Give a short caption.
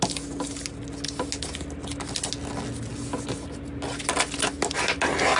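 A sheet of paper being handled and folded by hand, with irregular rustling and sharp crinkles as the folds are pressed and creased, sped up to double speed. A steady low hum runs underneath.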